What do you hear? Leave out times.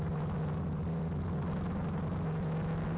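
KTM 390 Adventure's single-cylinder engine running at a steady cruising pace on a dirt track.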